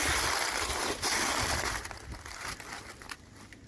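Footsteps crunching through a thick layer of dry fallen leaves, loudest in the first two seconds, then dying down to a few small crackles.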